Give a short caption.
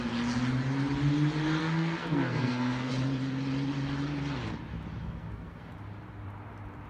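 A motor vehicle passing, with a hiss as it goes by. The engine's pitch rises.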